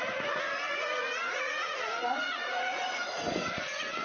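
Several 1/8-scale nitro RC race cars, each powered by a small two-stroke glow engine, running at high revs. Their overlapping high-pitched whines rise and fall as the cars brake and accelerate through the corners.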